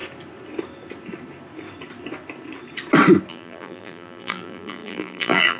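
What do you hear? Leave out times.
Close chewing and small wet mouth clicks of a person eating by hand.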